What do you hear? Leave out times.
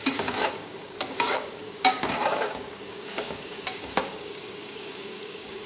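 Steel spoon stirring and scraping thick carrot halwa around a steel pot, with irregular clinks and scrapes against the metal over a steady sizzle of frying in ghee. The halwa is being fried down until its remaining water dries off.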